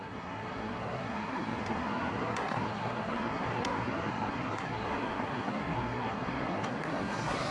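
Steady road traffic noise with a faint low hum, broken by a few light clicks; a half, about three and a half seconds in, comes as a Futaba radio transmitter is set down on the asphalt.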